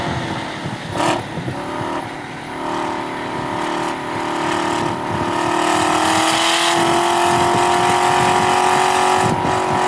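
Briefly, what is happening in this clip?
Chevrolet Camaro ZL1 1LE's supercharged 6.2-litre V8 on a race track, heard from inside the car.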